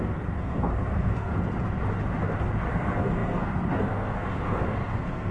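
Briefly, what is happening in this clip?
Steady rumble and rattle of an electric train running at speed, heard from inside the carriage, with a few louder knocks from the track.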